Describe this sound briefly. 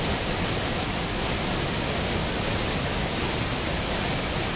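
Hogenakkal Falls on the Kaveri in flood, at about 35,000 cusecs: a loud, steady roar of water pouring over rock ledges.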